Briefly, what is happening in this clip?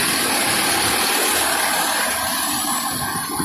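Fire engine's diesel engine running close by.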